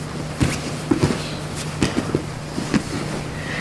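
Scattered soft thumps and rustles of two grapplers' bodies, knees and cotton gis shifting on a foam training mat, over a low steady hum.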